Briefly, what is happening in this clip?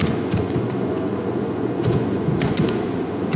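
Computer keyboard being typed on in short runs of keystrokes with pauses between, as a short terminal command is entered.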